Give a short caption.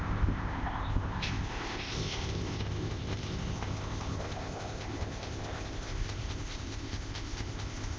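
Camaro's Corvette V8 engine idling loudly and steadily, its sound sitting low.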